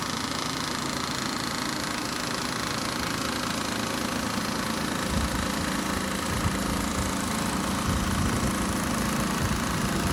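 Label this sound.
truck engine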